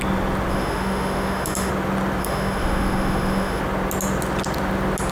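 Sparse light clicks of a computer mouse and keyboard, scattered a second or so apart, over a faint steady low hum.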